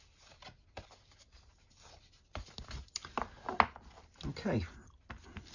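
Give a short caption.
Glossy card prints being handled and flipped through.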